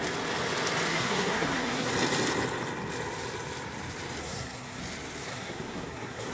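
Steady rush of a Toyota RAV4 driving through heavy rain, heard inside the cabin: tyres running on the wet, flooded road and rain on the car.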